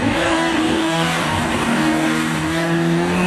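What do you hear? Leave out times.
Racing touring car engines at full throttle, working up through the gears with a step in pitch at each shift. There are three loud runs.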